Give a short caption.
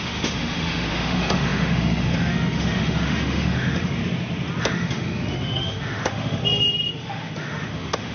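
Cleaver chopping through fish on a wooden log block, sharp knocks at irregular intervals, over busy market noise with voices.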